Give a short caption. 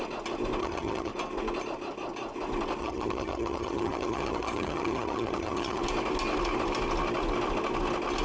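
Perkins 4.236 four-cylinder diesel in a JCB 1400B backhoe, started cold on the starter. It cranks and fires unevenly, getting louder.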